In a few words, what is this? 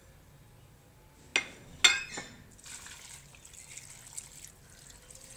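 water pouring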